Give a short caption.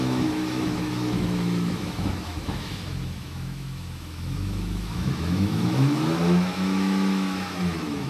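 2015 Porsche Macan Turbo's 3.6-litre twin-turbo V6 running on a drivetrain test, with the front wheel turning.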